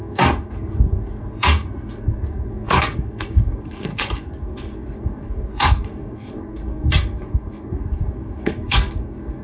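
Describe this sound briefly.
Playing cards thrown one after another.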